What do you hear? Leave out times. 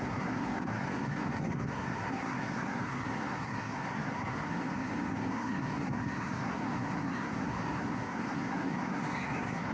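Excavator diesel engine running steadily at a low idle-like hum.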